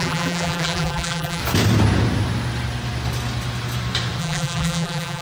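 Chain-driven assembly conveyor's geared motor running with a steady low hum, with one loud clunk about one and a half seconds in and a few light clicks.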